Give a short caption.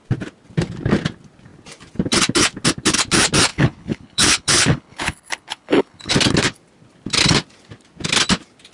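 Woodworking assembly sounds in many short, choppy bursts: pine blocks and 2x3s knocking and sliding on a table, a quick-grip bar clamp clicking as it is tightened, and brief runs of a cordless drill driving screws.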